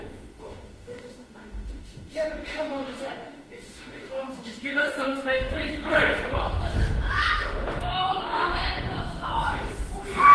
essen, zeche zollverein, pact - essen, zeche zollverein, pact, performance, jan lauwers & needcompany - the deer house
audio excerpt of a performance of the Jan Lauwers & Needcompany piece - the deer house at pact zollverein
soundmap nrw: social ambiences/ listen to the people - in & outdoor nearfield recordings